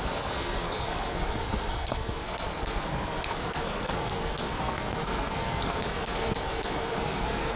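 Black woodpecker pecking and prying at pine bark: irregular sharp taps and knocks as it chips bark away to reach insects. High, thin calls of small birds come and go over a steady low rumble.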